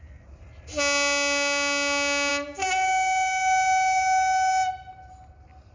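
Two-tone horn of Class 37 diesel locomotive 37714 sounding: a low note for about a second and a half, then, after a brief gap, a higher note for about two seconds.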